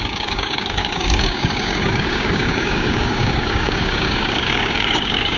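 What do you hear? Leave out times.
Mahindra Yuvo 415 DI tractor's diesel engine running steadily under load while the rear rotavator churns wet paddy mud.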